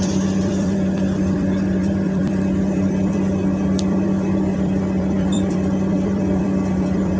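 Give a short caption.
Steady mechanical hum with one strong low tone, unchanging throughout, with a few faint ticks on top.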